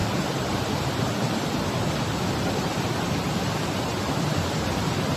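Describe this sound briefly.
Waterfall: a loud, steady rush of falling water with no breaks.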